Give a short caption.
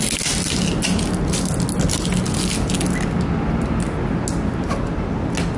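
Small paperboard drink carton being handled and opened: crinkling and crackling of the stiff paperboard.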